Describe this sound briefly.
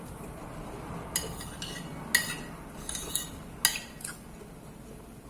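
Metal fork clinking and scraping against a plate while picking up food.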